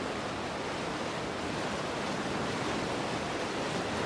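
Whitewater rapids of the Coppermine River rushing over rocks, a steady, unbroken sound of fast water.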